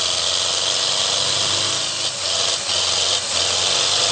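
Belarus tractor's four-cylinder diesel engine running hard as it pulls a loaded sugarcane trolley, its note steady with a few brief dips.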